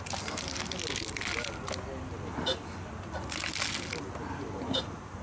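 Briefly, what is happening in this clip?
Gritty potting mix with perlite sprinkled by hand over a plastic seed tray.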